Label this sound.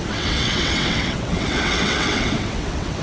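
breathing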